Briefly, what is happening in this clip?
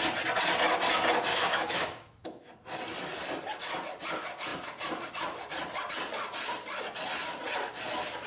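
Hand scraper scraping hardened CA glue blobs off a cedar-strip kayak hull in quick, repeated strokes.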